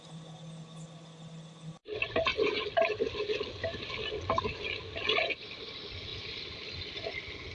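A faint low hum, then about two seconds in mutton and masala start sizzling and bubbling in an earthenware cooking pot. A spoon clinks and scrapes against the pot as the meat is stirred, and the sizzling then goes on steadily.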